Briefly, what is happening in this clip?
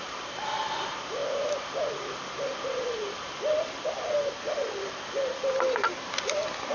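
Bird calling in the background.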